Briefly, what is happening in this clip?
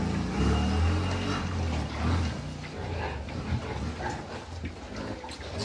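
Camborough pigs grunting as they root in their pen.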